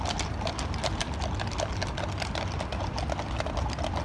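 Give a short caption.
Hooves of a mounted escort and carriage horses walking on pavement.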